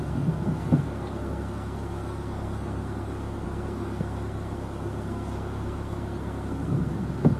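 Steady low hum of an idling engine, with two brief thumps, about a second in and near the end.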